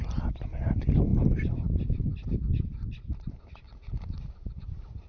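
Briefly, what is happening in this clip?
Chukar partridges calling among the rocks, over a steady low rumble, with scattered short clicks.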